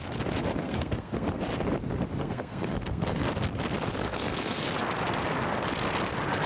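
Strong wind buffeting the microphone, over the wash of rough surf breaking on a stony shore.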